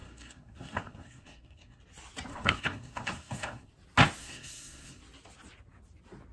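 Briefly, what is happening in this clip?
Paper pages of a Little Golden Book picture book being handled and turned.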